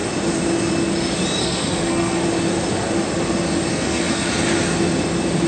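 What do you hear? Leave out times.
Airbus A320-200's twin turbofan engines at takeoff power: a continuous jet roar with faint steady whining tones in it, growing gradually louder as the airliner rolls down the runway, lifts off and climbs away.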